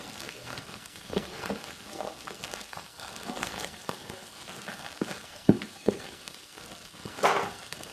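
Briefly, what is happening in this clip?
Plastic mailer bag and plastic wrapping crinkling and rustling as they are cut open with a knife and pulled apart, in irregular crackles with several louder rips.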